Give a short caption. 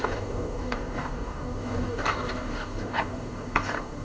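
Thin wood veneer sheets being handled and leafed through, giving scattered faint clicks and rustles.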